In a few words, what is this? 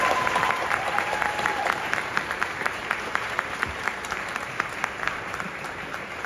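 applause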